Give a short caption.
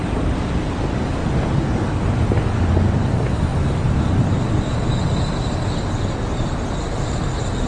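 City street traffic: a steady wash of passing cars' engines and tyres.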